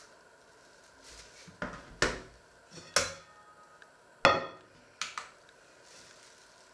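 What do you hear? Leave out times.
Enamelware bowl, plate and saucepan being set down and moved on a wooden worktop: a series of separate knocks and clinks, a couple with a short metallic ring.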